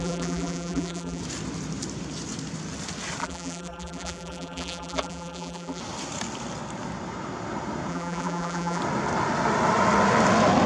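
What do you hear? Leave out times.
Road traffic.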